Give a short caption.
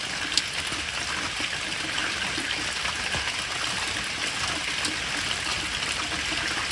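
Light rain falling at night: a steady soft hiss with scattered drips and patters.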